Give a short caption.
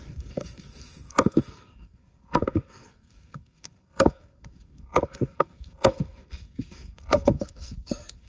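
Heavy cleaver chopping through a rack of lamb ribs into a thick wooden chopping block.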